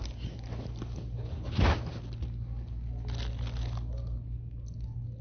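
Rustling and rubbing from a hand-held phone being moved and handled, with one sharp knock about one and a half seconds in, over a steady low hum.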